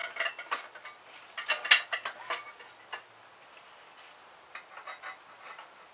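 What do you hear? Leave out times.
Light metallic clicks and clinks from a topside creeper's spring-loaded clevis pins and steel leg frame being worked by hand.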